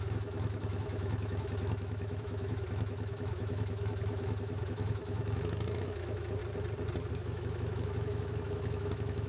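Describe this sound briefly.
18 HP Kohler opposed-twin engine of a 1961 Cub Cadet pulling tractor running steadily.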